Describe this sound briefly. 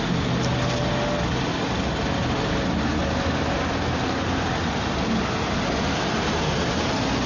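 Road traffic: a queue of cars moving slowly through an intersection, a steady hum of engines and tyres.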